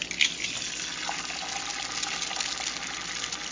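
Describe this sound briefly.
An egg being cracked and fried in a frying pan.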